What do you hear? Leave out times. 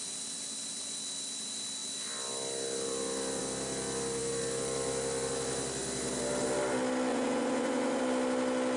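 FICEP Valiant CNC beam drill line milling a structural steel beam with its direct-drive spindles.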